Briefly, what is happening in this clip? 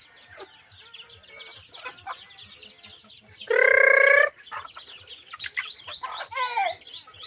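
A flock of young chickens clucking and cheeping while being fed.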